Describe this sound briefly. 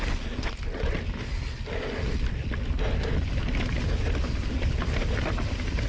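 Enduro mountain bike descending a steep, rough trail: a steady rumble of tyres over rough ground, with frequent sharp knocks and rattles from the bike, and wind buffeting the microphone.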